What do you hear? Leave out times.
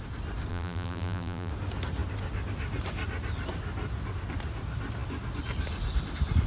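German Shepherd panting, over a steady low rumble.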